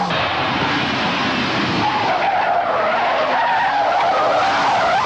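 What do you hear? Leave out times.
Car tyres squealing as a car is driven hard through corners, a wavering whine over engine and road noise.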